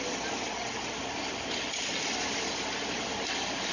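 Ice rink game ambience: a steady hum with the scrape of hockey skates on the ice. A sharp, hissing scrape about two seconds in and a smaller one near the end.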